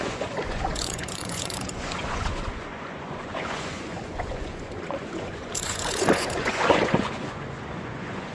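Shallow river riffle running over cobbles close to the microphone. A few louder splashes and sloshes come about five and a half to seven seconds in.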